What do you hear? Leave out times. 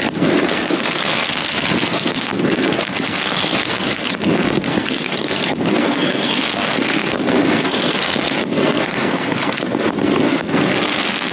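Many fireworks and firecrackers going off at once: a dense, unbroken crackle of overlapping bangs and pops with no pause.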